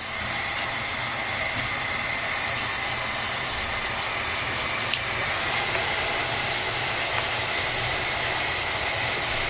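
A pan of water heating on the stove with the slugs in it, giving a steady hiss with a low rumble underneath as it comes toward the boil. A single faint click comes about four and a half seconds in.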